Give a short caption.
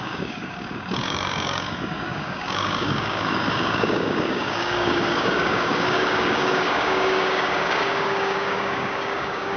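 Farm tractor's diesel engine running under load as the tractor drives through a wet, harvested rice field.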